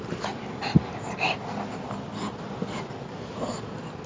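A Shih Tzu playing with a hand right by the microphone: a string of short, irregular noisy sounds from its mouth, breath and fur against the hand, with one sharp knock about a second in.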